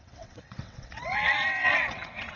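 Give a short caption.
Players shouting on a field during a flag football play.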